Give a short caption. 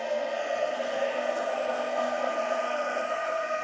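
Embossing heat tool blowing hot air steadily to melt gold embossing powder, with a steady high whine from its fan motor.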